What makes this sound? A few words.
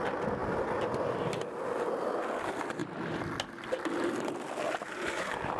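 skateboard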